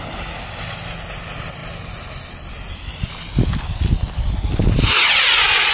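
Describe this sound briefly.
A 4 oz bottle rocket.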